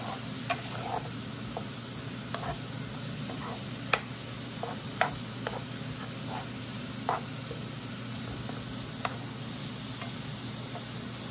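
Sliced bell peppers and red onions sizzling steadily in a pan, stirred with a spatula that knocks and scrapes against the pan now and then, sharpest about four, five and seven seconds in.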